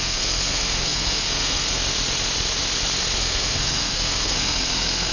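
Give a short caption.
A junk two-stroke chainsaw engine running fast on compressed air, about 90 psi, fed through a spring check valve in the spark plug hole. A loud, steady rush of escaping air with a high whine over it, starting suddenly.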